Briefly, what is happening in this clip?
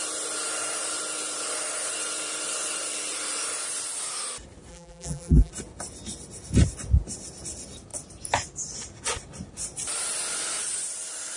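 Makita belt sander running steadily as it sands glued MDF panel edges.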